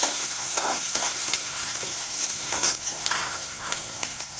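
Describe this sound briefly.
Sliced onions sizzling as they fry in hot oil in a metal kadai, stirred with a perforated metal ladle that scrapes and taps against the pan again and again.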